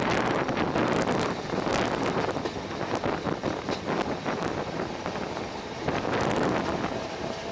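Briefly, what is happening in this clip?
Vintage streetcar heard from on board.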